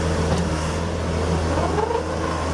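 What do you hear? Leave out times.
Hydramac 2650D skid steer's four-cylinder diesel engine running steadily as the machine drives and turns.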